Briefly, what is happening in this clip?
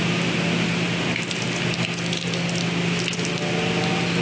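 A dog lapping water squirted from a bottle, with water spattering and dripping onto concrete as scattered small ticks and splashes. A steady mechanical hum and hiss runs underneath.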